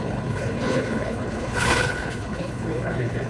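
Indistinct chatter of people in a hall over a steady low hum, with one louder voice about one and a half seconds in.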